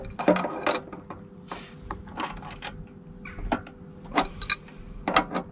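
Irregular metallic clicks and clanks of slip-joint pliers on the fittings of a hand-operated hydraulic pressure test pump, as a leaking joint is tightened under about 350 psi. The sharpest knocks come in a cluster a little past the middle and again near the end.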